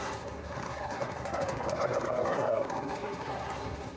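Wash plant running again just after a restart: the trommel's belt-driven motor runs while the trommel turns with rocks and water, the noise growing louder toward the middle. The motor had stalled under the weight of the load, which the crew puts down to a stretching belt.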